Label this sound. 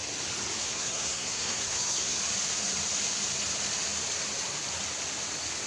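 waterfall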